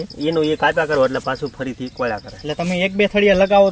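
Men talking in the field, with a faint, high, rapidly pulsing insect trill behind the voices at the start and again near the end.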